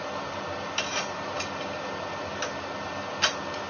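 Light clicks and ticks of small metal hardware against the clothing rack's metal frame as a bolt is fitted by hand, about five in all, the loudest about three and a half seconds in, over a steady low hiss.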